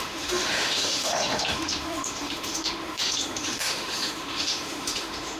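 Oil sizzling and crackling in a metal kadhai on a gas stove, stirred with a metal slotted spoon. The spoon clinks sharply against the pan twice, a little after three seconds in.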